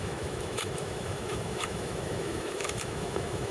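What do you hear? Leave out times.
About six short, sharp clicks at irregular spacing over a faint steady hum and hiss.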